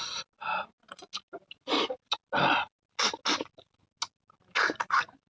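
Eating cooked river snails by hand: a string of short sucks, slurps and lip smacks with small clicks, the loudest about four and a half seconds in.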